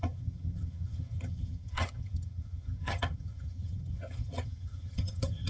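A kitchen knife paring strips of skin off a hand-held courgette: about half a dozen short, crisp slicing strokes, the sharpest about one and a half and two and a half seconds in, over a steady low rumble.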